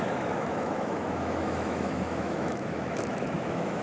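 Steady city road traffic noise with wind and tyre rumble, heard from a moving bicycle; a low engine hum from a passing vehicle rises in the middle and fades.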